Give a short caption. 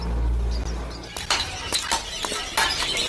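Street ambience of small birds chirping and pigeons cooing, with scattered sharp clicks and a faint murmur of voices.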